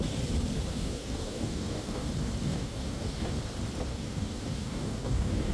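Sea wind buffeting the microphone in low, uneven rumbling gusts, over a steady wash of surf breaking on the beach.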